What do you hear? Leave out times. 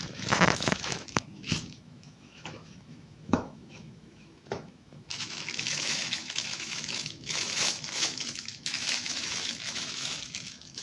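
Cardboard box being opened and handled, with scrapes and a few sharp knocks.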